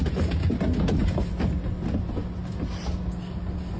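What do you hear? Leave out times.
A dog climbing the bus's entry steps.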